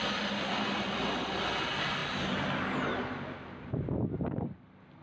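Corded electric hand drill running under load, cutting into the old steel axle bearing cup left inside the axle housing. It is released about two and a half seconds in and winds down with a falling whine, followed by brief knocking about four seconds in.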